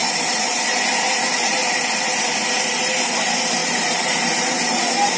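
Large sawmill band saw running and cutting through wood: a steady, loud hiss with no let-up. A short wavering tone rises over it near the end.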